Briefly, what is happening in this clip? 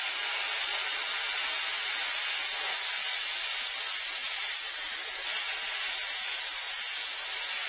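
Eastwood Versa Cut 60 plasma cutter hissing steadily as its arc cuts through 3/4-inch steel.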